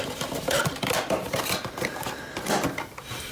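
A cardboard trading-card blaster box and its foil-wrapped packs being handled on a table. The sound is a few irregular sharp clicks and taps with light rustling between them.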